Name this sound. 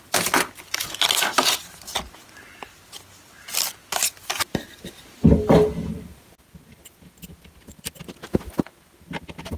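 scroll saw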